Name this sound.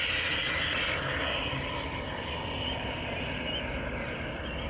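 spray foam can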